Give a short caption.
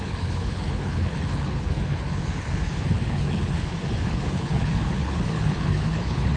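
Street traffic.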